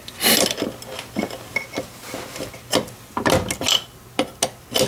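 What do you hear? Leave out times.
Steel wrench clinking and knocking against nuts and the aluminium case of a Harley-Davidson 4-speed transmission as the nuts are tightened back down.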